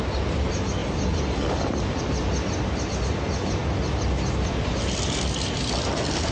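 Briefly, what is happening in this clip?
Steady outdoor background rumble.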